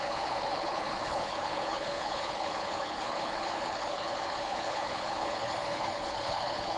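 Steady static-like rushing noise, even in level, with no distinct events.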